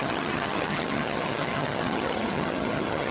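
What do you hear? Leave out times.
Shallow surf washing steadily over a sandy beach, with wind buffeting the microphone at times.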